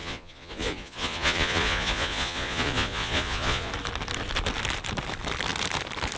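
A plastic zip-top bag crinkling and rustling as it is handled and shaken, with fish pieces and breadcrumb seasoning rattling inside: a dense, steady crackle.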